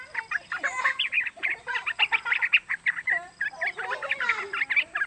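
Young yellow-vented bulbul (trucukan) singing a fast, continuous chatter of short bubbly notes, with lower sliding notes mixed in toward the end.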